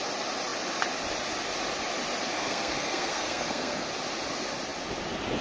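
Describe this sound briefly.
Rough, stormy surf breaking and washing up a sandy beach, a steady rushing hiss.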